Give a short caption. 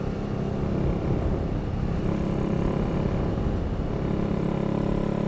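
Honda Grom's small single-cylinder four-stroke engine running steadily at cruising speed, with wind rumbling on the microphone.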